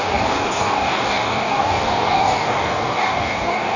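Running noise inside a moving Purple Line metro train car: a steady rumble with a faint high whine. Two brief light rattles come about a second in and again midway.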